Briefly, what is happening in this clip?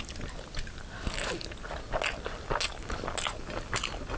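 A person chewing mouthfuls of rice and curry eaten by hand, with many irregular wet mouth clicks and crisp crunchy bites.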